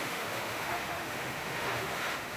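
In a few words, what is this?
backhoe loader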